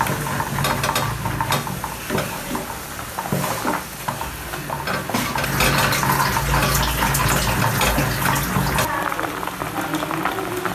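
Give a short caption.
Wooden stick twirled between the palms in a metal pot of boiling stinging-nettle (sisnu) soup, knocking and clicking quickly and unevenly against the pot, with the soup bubbling.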